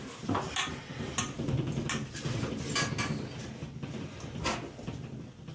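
Scattered metallic clinks and knocks, about half a dozen, with handling rustle, as a steel boiler expansion tank and its threaded fittings are handled and worked loose.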